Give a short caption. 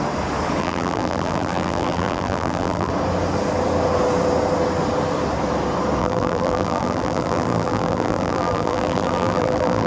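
Jet engines of a Qantas Boeing 737-800 (CFM56-7B turbofans) running with a steady hum and faint whine.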